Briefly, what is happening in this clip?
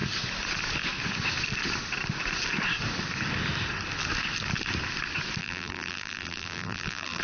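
Skis hissing and scraping over snow at speed, with wind rushing over the camera microphone and scattered short knocks and clatters from the skis and poles.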